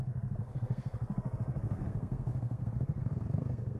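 Honda Grom's 125 cc single-cylinder engine idling: a steady, quickly pulsing low rumble.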